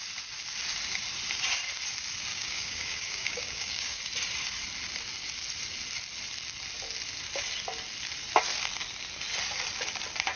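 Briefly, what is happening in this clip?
Bacon sizzling in a frying pan on a camp stove.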